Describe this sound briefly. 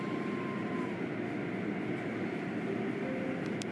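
Automatic car wash tunnel running: a steady rush of water spray and spinning cloth wash curtains over machinery rumble.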